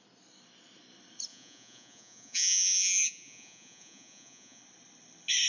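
Barn owl screeching: a brief faint note about one and a half seconds in, then a loud, harsh, rasping shriek lasting under a second near the middle, and a shorter shriek near the end.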